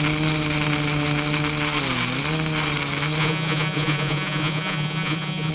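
The electric motors and propellers of an FPV multirotor drone hum steadily, heard loud and close from the drone's own camera. About two seconds in, the pitch dips briefly as the motors slow, then rises back.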